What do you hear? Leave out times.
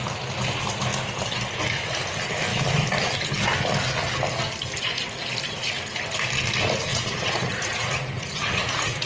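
Tap water running into a plastic colander of sliced taro root (arvi) in a steel sink while hands rub and turn the slices. The slices are being washed thoroughly to get rid of their sliminess.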